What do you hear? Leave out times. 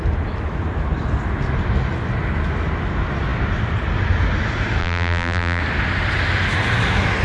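City street ambience with traffic.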